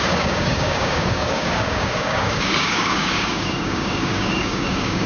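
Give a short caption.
Fire hose spraying a water jet into a burning building: a loud, steady rushing hiss.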